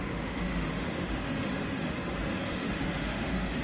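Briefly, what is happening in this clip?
Motorcycle engine running under way, mixed with heavy wind rush.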